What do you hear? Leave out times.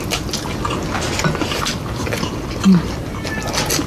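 People eating at a table: chewing and lip-smacking, with spoons clinking against bowls and plates as scattered sharp clicks.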